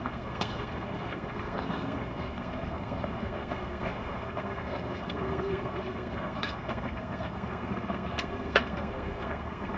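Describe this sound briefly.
Linked pork longganisa sausages simmering in a metal pot, a steady cooking sound, with scattered sharp clicks of kitchen scissors snipping the sausages apart and metal tapping the pot.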